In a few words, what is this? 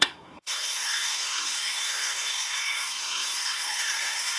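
hammer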